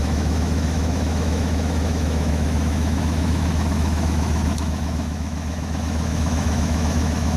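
Ford F-350's 6.8-litre V10 Triton gasoline engine running steadily at idle with a low, even drone.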